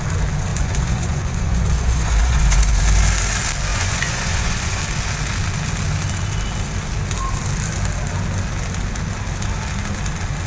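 Besan chilla batter sizzling and crackling on a hot iron tawa as oil is spooned around its edges, swelling a little about two and a half seconds in.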